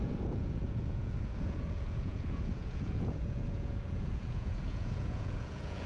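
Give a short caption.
John Deere 6215R tractor's 6.8-litre six-cylinder diesel engine running steadily under load, pulling a Kuhn six-furrow reversible plough.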